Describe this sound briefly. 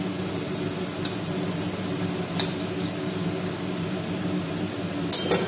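A metal skimmer clinking against the metal frying kadai and a steel bowl as fried gulab jamuns are scooped out of the oil, about seven sharp clinks spread out.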